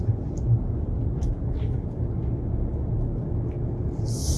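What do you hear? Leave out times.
Steady low rumble of a car's engine and tyres heard inside the cabin while driving slowly, with a few brief hisses and faint clicks along the way.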